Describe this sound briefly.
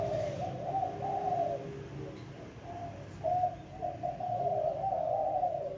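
Several caged doves cooing over one another, led by Kelantan-strain spotted doves (tekukur Kelantan) repeating their rhythmic cooing phrases with hardly a pause, with a lower, drawn-out coo from another dove at times.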